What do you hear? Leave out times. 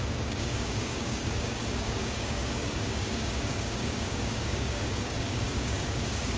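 Steady hiss of static.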